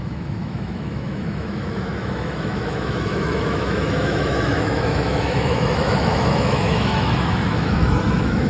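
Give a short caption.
Tractor running under load, pulling an Amazone Cirrus 6001 seed drill through dry soil.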